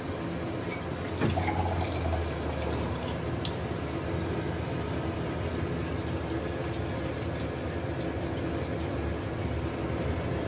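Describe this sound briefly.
Steady background hiss in a kitchen.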